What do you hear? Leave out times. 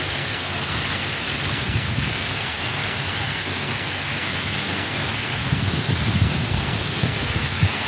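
Heavy rain pouring down steadily onto grass and a paved road, a dense, even hiss.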